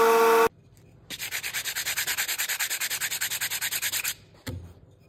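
A bandsaw runs with a steady hum and cuts off abruptly under half a second in. After a short pause, a hand-held yellow sanding block scrubs a cut wooden letter in fast back-and-forth strokes, about ten a second for some three seconds, followed by a single low knock.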